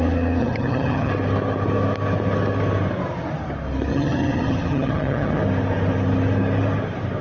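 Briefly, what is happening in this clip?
Caterpillar D6R XL bulldozer's diesel engine running hard, its pitch dropping and climbing again several times as the load and throttle change.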